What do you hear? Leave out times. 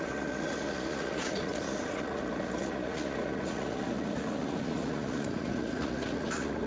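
Mercedes-Benz Citaro city bus's rear-mounted diesel engine idling steadily while the bus stands at a stop, with a steady high whine over the engine note.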